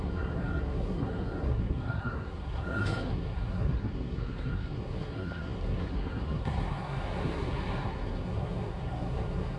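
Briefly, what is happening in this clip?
Kubota skid steer's diesel engine running while its backup alarm beeps at an even pace.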